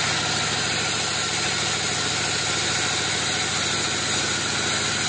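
Band sawmill running steadily with its blade cutting lengthwise through a log: a constant machine drone under a continuous cutting hiss.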